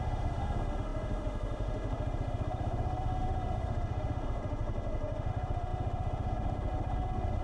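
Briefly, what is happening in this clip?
Yamaha R15's single-cylinder engine running at low speed, its note wavering as the bike creeps along.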